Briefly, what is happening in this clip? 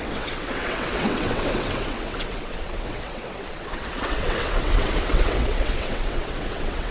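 Sea waves washing and breaking against jetty rocks, with wind buffeting the microphone.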